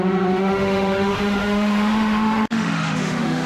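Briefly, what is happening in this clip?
Race car engine running hard at high revs on an oval track, its pitch sagging and climbing again. The sound breaks off abruptly for an instant several times.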